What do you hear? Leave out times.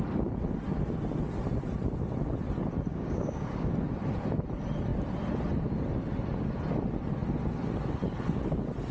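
Steady rumble of wind and road noise on the microphone while riding a bicycle.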